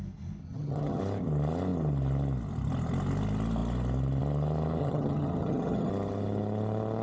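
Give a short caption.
Nissan Skyline GT-R R33's RB26DETT twin-turbo straight-six pulling away. It starts as a low, uneven rumble.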